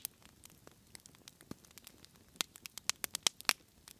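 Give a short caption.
Wood campfire crackling, with frequent sharp, irregular pops and snaps over a faint hiss of burning logs.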